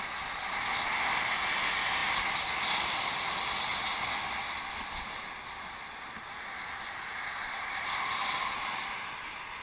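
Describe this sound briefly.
Bicycle being ridden off-road.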